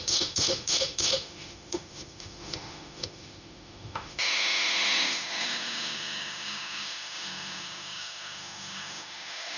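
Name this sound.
scrubbing brush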